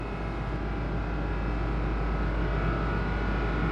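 Steady drone of offshore drilling rig machinery: a low hum with several faint, steady whining tones above it.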